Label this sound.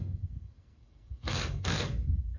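power driver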